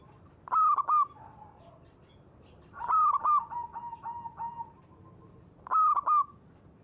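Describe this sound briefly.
Zebra doves (perkutut) cooing.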